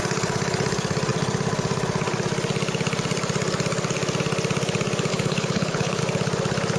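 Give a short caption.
Small boat's engine running steadily under way: a constant low drone with an even hiss of water and air above it.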